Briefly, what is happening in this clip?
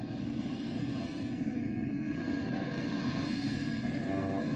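Daher TBM 910's Pratt & Whitney PT6A-66D turboprop running at taxi power, a steady high turbine whine over the propeller noise. It grows gradually louder as the aircraft comes closer.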